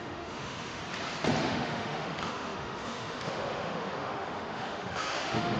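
Ice hockey play in an indoor rink: skates scraping on the ice under a steady hall noise, with sharp knocks of sticks and puck. The loudest knock comes about one and a half seconds in.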